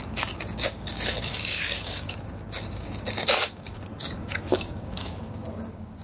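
Tissue paper and card rustling and crinkling as hands tuck a piece of tissue under a journal page, with scattered light taps and one louder crackle about three and a half seconds in.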